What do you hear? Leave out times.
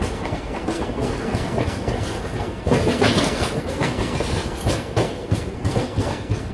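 Running noise of a moving express passenger train heard from a coach window: steady rumble with the wheels clicking and clattering over rail joints and points at speed.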